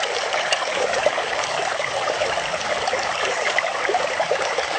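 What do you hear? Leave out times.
Stream water running steadily, an even rushing and trickling of flowing water.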